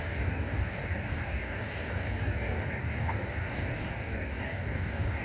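Wind blowing across the microphone: a steady, even rush with no separate events.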